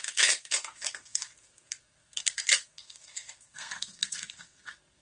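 A plastic dessert tub and its packaging being handled, making an irregular run of crinkles and light clicks.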